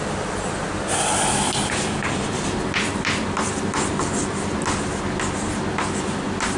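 Chalk writing on a chalkboard: irregular sharp taps and short scrapes as letters are written, starting about half a second in, over a steady low hum.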